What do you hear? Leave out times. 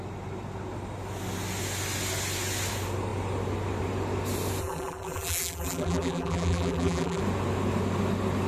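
State Railway of Thailand diesel-electric locomotive 4216 running with a steady low engine hum, growing louder as it draws up close.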